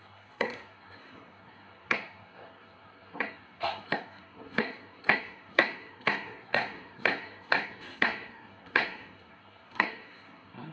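Kitchen knife dicing an onion on a wooden cutting board: sharp chopping taps, two slow ones and then a quicker run of about two a second, stopping shortly before the end.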